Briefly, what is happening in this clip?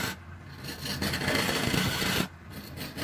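Hand-held turning tool cutting into the inside of a small wooden pot spinning on a wood lathe, a harsh scraping hiss as shavings come off.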